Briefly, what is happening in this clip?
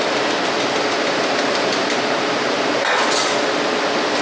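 Metal clanking as a brass test sieve and a stainless steel bowl knock together while sieved aggregate is emptied for weighing.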